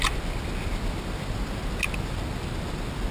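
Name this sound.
click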